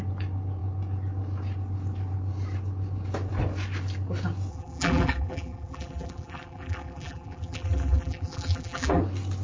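A china plate lifted off a foil-covered glass baking dish and set down on the table with a knock about halfway through, then aluminium foil crinkling as it is pulled open, and a sharper knock near the end, over a steady low hum.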